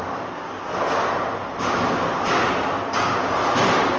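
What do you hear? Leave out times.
Featherweight combat robots fighting.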